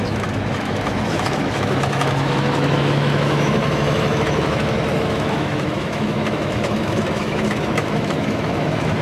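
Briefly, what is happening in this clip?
Semi truck cruising at highway speed, heard inside the cab: a steady mix of engine and road noise.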